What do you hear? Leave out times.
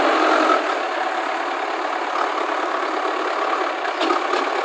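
Diesel engine of a JCB 3DX backhoe loader running under load as the machine pushes soil with its front loader bucket.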